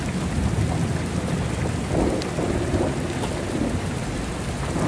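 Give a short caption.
Heavy rain falling steadily, with low rolls of thunder swelling and fading several times.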